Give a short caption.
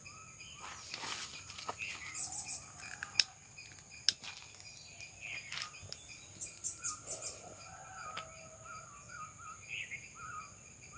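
Outdoor bird and insect ambience: a bird repeating short chirping calls over a steady high insect drone, with a few sharp clicks.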